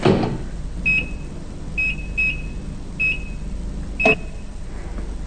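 Sharp microwave oven's touch-pad controls beeping as the pads are pressed to set the cooking: five short high beeps at uneven intervals, the last one louder and with a sharp click about four seconds in.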